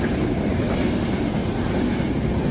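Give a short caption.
Passenger trains running through a station.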